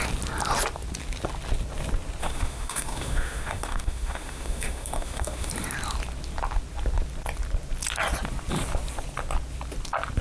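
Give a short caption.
Close-miked eating: a person chewing and biting into curried chicken and fufu, with wet smacking and squelching of fingers in the thick curry gravy, many small irregular clicks throughout.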